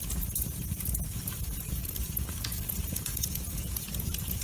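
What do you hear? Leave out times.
Split firewood logs burning in a fire pit, crackling with irregular sharp pops over a low steady rumble.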